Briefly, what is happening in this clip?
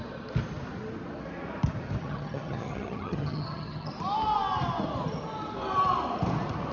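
Volleyball being played in a large, echoing sports hall: scattered sharp thuds of the ball being struck and landing.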